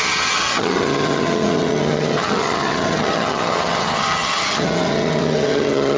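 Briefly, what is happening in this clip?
Ducati Panigale V4 SP2's V4 engine through an Akrapovic slip-on exhaust, ridden under hard throttle. The engine note climbs with the revs and drops sharply at each gear change, several times over.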